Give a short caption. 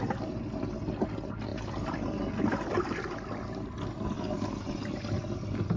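Water gurgling and splashing over a steady low mechanical hum, with scattered knocks and scrapes.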